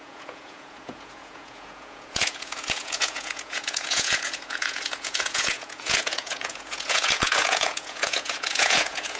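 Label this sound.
foil wrapper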